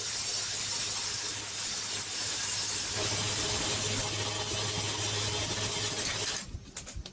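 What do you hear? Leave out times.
Portable generator running steadily: a low hum under a steady hiss.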